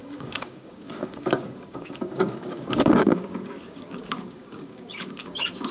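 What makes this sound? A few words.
budgerigar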